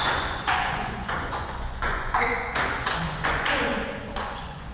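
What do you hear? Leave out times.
Table tennis rally with a 40+ ABS plastic ball: quick sharp pings and clicks as the ball strikes the bats and bounces on the table.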